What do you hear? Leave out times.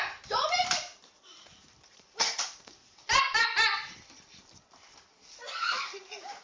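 Children's voices shouting in high pitch without clear words, in several bursts.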